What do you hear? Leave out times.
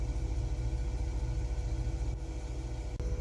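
Case IH 2188 Axial-Flow combine's engine and machinery running steadily, heard from inside the cab.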